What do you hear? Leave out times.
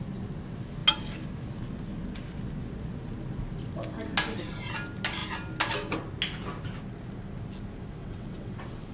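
Food sizzling on a hot griddle.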